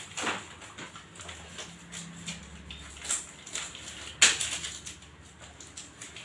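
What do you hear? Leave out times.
Paper rustling and crackling as a long paper banner strip is unrolled and pressed flat against a wall by hand.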